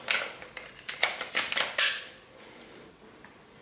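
A quick run of sharp plastic clicks and knocks in the first two seconds: a cordless drill's battery pack and drill being handled.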